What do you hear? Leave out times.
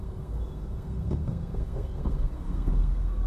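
Low steady rumble of a car driving on a wet road, heard from inside the cabin: engine and tyre noise.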